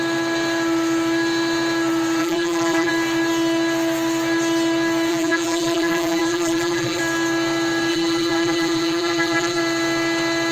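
Wood-Mizer WM4500 industrial band sawmill running through a cut in a squared log: a steady machine hum with a constant high whine over a noisy hiss. It cuts off abruptly just before the end.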